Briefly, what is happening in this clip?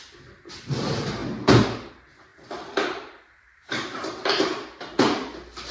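Workshop clatter of hand tools and parts being handled while a hive lift is taken apart: a string of knocks and scrapes.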